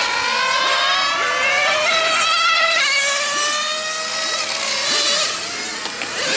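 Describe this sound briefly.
Several 1/8-scale electric RC racing cars whining at speed, their overlapping pitches climbing steadily as they accelerate and dropping back as they brake.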